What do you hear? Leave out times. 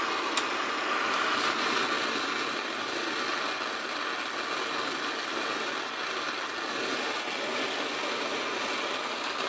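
Oxyacetylene torch flame hissing steadily while it heats a steel rod to cherry red for bending.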